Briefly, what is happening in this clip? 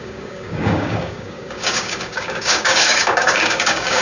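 Kitchen utensils being handled: a few light clicks.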